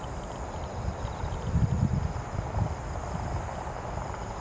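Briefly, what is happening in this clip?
Outdoor ambience.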